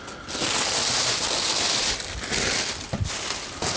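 Tissue wrapping paper crumpling and rustling as it is handled, mixed with the rustle of the jersey fabric being unfolded. It comes in irregular bursts, loudest in the first two seconds.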